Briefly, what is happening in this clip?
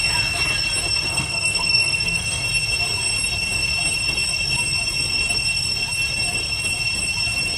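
A steady high-pitched drone of several held tones that does not change, over faint outdoor background noise.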